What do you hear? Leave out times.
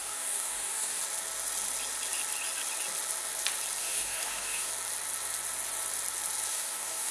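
50 W fiber laser ablating a 0.8 mm sterling silver strip: a faint, steady, high sizzling hiss as the beam cuts into the metal.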